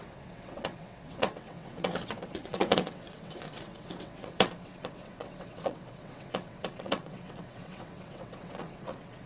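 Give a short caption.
Scattered clicks and light knocks of a screwdriver and the board against a TV's sheet-metal chassis as the main circuit board is unscrewed and lifted off.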